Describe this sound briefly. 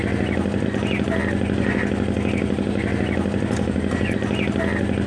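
A small engine running steadily with a fast, even throb. It starts abruptly and holds a constant pitch.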